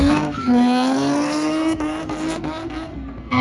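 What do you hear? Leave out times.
Cars doing donuts: engines revving up and down in repeated waves while the rear tires squeal and skid continuously on the asphalt.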